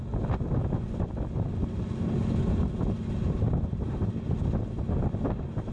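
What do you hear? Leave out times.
A fishing boat's engine running steadily, with wind buffeting the microphone and waves washing against the hull. Scattered sharp clicks and knocks from handling gear at the rail come through on top.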